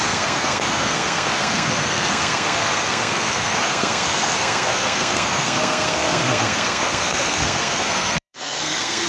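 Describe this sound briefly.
Heavy tropical downpour: a dense, steady hiss of rain with a few faint ticks.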